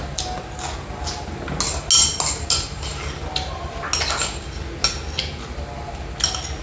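Metal spoon clinking and scraping against a rice bowl while scooping rice: a scattering of short sharp clicks, the loudest about two seconds in.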